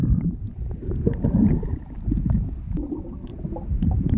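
Muffled churning and gurgling of seawater around a submerged camera as a swimmer dives, with scattered small clicks and knocks.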